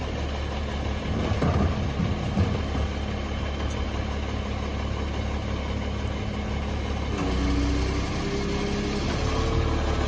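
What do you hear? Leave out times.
Mack LE front-loader garbage truck with a Curotto-Can cart arm, its diesel engine running steadily at a low idle-like hum.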